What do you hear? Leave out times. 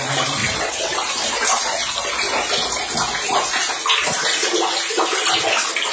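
Water splashing and sloshing steadily as a person wades through a flooded mine tunnel.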